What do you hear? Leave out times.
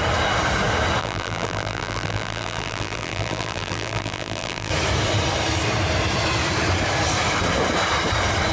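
Container freight wagons rolling past on the rails in a steady rumble, with occasional clicks and knocks from the wheels on the track.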